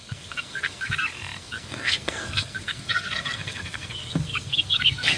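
Wild turkeys gobbling several times, fairly faint, in short rapid strings of calls.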